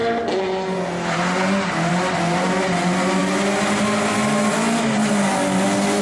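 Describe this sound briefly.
Rally car engines running hard at full throttle, their pitch stepping and sliding through gear changes.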